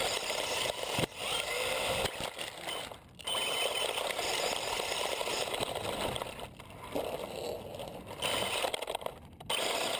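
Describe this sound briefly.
RC car driving over loose wood chips.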